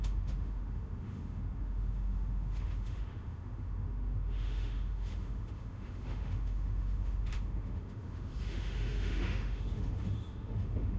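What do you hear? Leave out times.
Running noise of a Metronom double-deck passenger coach under way, heard from inside: a steady low rumble of wheels on track, with several short bursts of hiss and light clicks.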